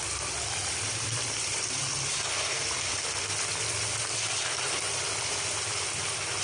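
Coated chicken pieces deep-frying in a pan of hot oil, freshly added, with steady sizzling of the bubbling oil.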